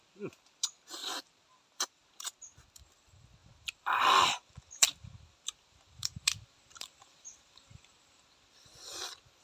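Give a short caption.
Close-up eating sounds: small rice-field crab shells cracked and pulled apart by hand, giving sparse sharp cracks, with chewing and sucking at the crab meat.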